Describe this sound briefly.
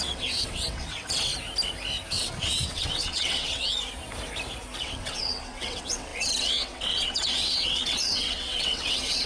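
Birds chirping and calling over and over, in short high notes. Under them.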